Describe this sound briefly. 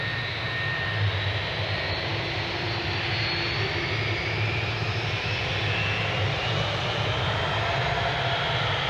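Twin-engine Boeing 757-300 jet airliner on its takeoff run, engines at takeoff thrust: a loud, steady jet noise with a high engine whine on top.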